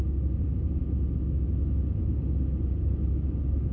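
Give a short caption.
Steady jet airliner cabin noise during the climb after take-off: a deep, even rumble of the engines and rushing air, with a faint steady high tone above it.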